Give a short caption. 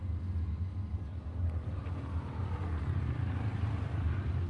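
Steady low outdoor rumble.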